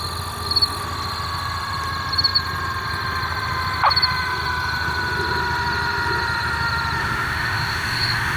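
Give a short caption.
Cessna 150's four-cylinder Continental engine and propeller drone, slowly growing louder as the plane lands and rolls past.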